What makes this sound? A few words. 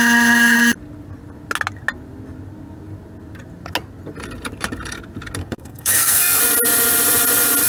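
power tool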